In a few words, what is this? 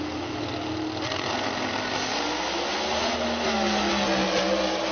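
race car engine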